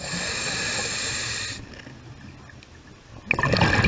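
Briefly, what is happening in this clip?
Scuba diver breathing through a regulator underwater.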